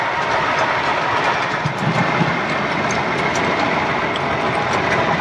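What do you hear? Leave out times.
OO gauge model trains running along the layout's track: a steady running noise of metal wheels on the rails, with an occasional faint click.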